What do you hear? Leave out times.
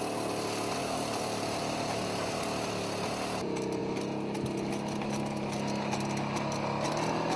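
Boston Dynamics LS3 legged robot's onboard engine and hydraulic power unit running with a steady drone as it walks. The pitch and level jump at several cuts between shots.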